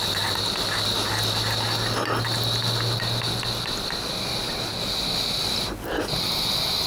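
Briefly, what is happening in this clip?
Small glass dab rig being inhaled through without a carb cap.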